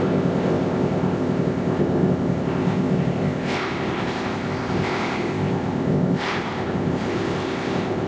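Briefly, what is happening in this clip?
Small racing kart engines running on an indoor dirt track, a steady loud drone with brief rises in pitch as throttles open.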